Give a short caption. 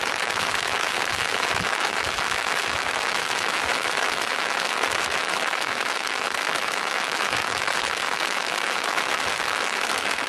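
Loose scree stones crunching and rattling under fell runners' feet as they run and slide down a scree slope.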